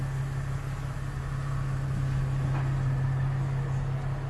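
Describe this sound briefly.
Mercedes ML350's V6 engine idling through a custom stainless steel cat-back exhaust, a steady low drone.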